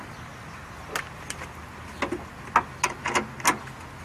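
Scattered sharp clicks and knocks of a car horn and its metal mounting bracket being handled and fitted. A louder rattling burst comes near the end, as a tool goes onto the mounting bolt.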